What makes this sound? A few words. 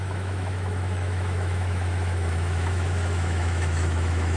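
bulldozer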